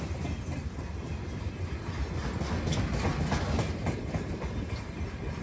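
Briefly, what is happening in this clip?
Long freight train of hopper wagons and tank cars rolling past at steady speed: a continuous heavy rumble of steel wheels on rail, with repeated clusters of clacks as the wheelsets cross rail joints.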